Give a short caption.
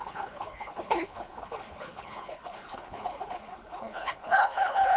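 A large flock of chickens clucking and chattering throughout.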